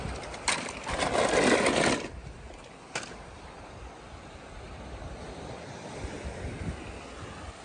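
A loud rush of water about half a second in, lasting just over a second, with sharp clicks before and after it, over a steady wind-like noise on the microphone.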